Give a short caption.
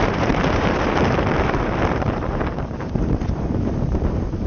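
Strong storm wind buffeting the microphone in gusts that swell and ease, over the rush of rough, whitecapped water around a sailboat.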